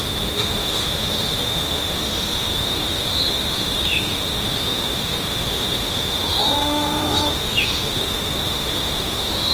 Soundscapes > Nature
Gentle Outdoor Ambience
Sorry about the handling noise at the very start of the clip. This clip was recorded on a Zoom H1N audio recorder, just next to a small river/creek. You can only just hear the water in this one, but I have uploaded another clip where the water noises are far more prominent. At one point you can hear a cow moo in the distance but that can be cut out. This will definitely seem like a boring clip but it is an effective clip for ambience.
Birds, Creek